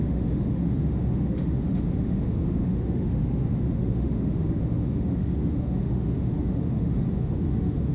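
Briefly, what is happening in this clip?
Steady low rumble of jet engines and rushing air inside an airliner's cabin, heard while the aircraft climbs after takeoff.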